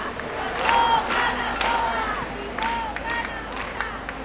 "El violador eres tú": el potente himno feminista nacido en Chile. Cantado en una manifestación feminista en Valencia, España.
Sound hunter from Valencia, Spain